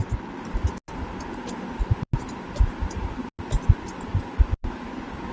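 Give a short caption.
Typing on a computer keyboard: irregular key clicks and soft thuds over a faint steady hiss.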